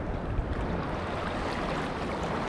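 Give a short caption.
Wind buffeting the microphone over small waves washing across a shallow reef flat.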